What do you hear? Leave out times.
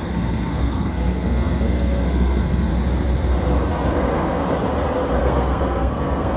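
Class 810 diesel railbus in motion, heard from on board: a steady diesel engine and wheel-on-rail rumble.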